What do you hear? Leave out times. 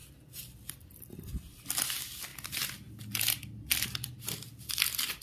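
Clear plastic jewellery sachets and bubble wrap crinkling and rustling in irregular bursts as they are handled and opened.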